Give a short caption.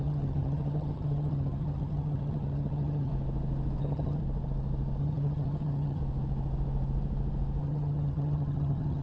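Helicopter in steady cruising flight, heard from inside the cabin: a loud, even drone with a strong low hum over a dense rush of rotor and engine noise.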